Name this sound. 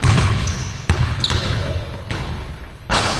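basketball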